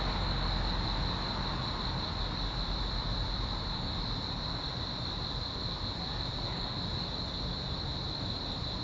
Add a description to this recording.
In the entrance to the park, Sound of insects, Zoom H2n MS+XY